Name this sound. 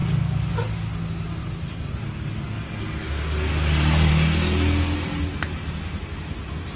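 vehicle engine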